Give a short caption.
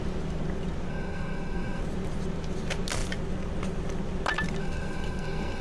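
Gym chalk chunks crumbling and crunching under the fingers in a few scattered crackles.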